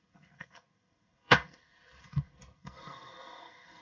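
Tarot cards being handled: a sharp tap about one and a half seconds in, a softer one shortly after, then about a second of soft rustling as the deck is shuffled.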